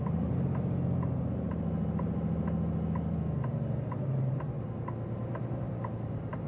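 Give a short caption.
Kenworth T880 semi truck's diesel engine pulling a heavy lowboy trailer through wet mud, its note rising and falling as the throttle comes on and off.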